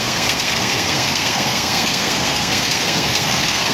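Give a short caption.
Power loom running at speed: a loud, dense, steady mechanical clatter that never lets up.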